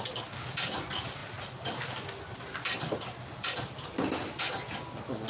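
Irregular metallic clinks and clicks of hand tools and bolts against a Toyota Vios engine being taken apart, about ten in all, the loudest a little past the middle.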